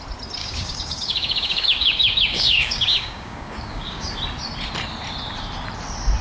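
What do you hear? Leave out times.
Woodland songbirds singing.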